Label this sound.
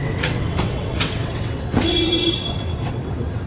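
knocking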